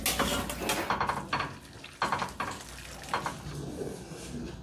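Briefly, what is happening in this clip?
Metal skimmer ladle clinking and knocking against an earthenware pot and its contents as chicken and herbs are arranged in it.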